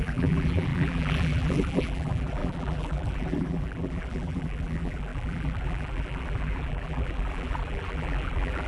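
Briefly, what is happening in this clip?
Wind buffeting the microphone over the rush of the sea past a sailboat running downwind in a freshening breeze. There are a few harder gusts.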